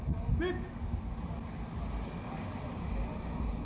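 Low, steady rumble of street traffic, cars and streetcars moving slowly past, heard through an open window, with a single sharp click shortly after the start.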